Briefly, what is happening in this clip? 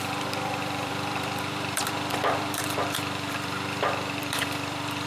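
A dog's claws scratching and knocking at stacked split firewood.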